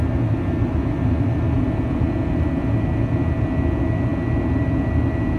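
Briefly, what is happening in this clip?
Cabin noise of a Boeing 737-900ER in the climb after takeoff: the CFM56-7B turbofans give a steady low rumble with a thin steady whine above it.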